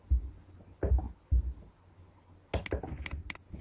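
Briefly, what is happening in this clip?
Irregular clicks and knocks of a computer mouse and keyboard being used, picked up close by the computer's own microphone.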